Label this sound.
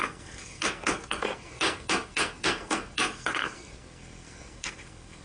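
hammer on anvil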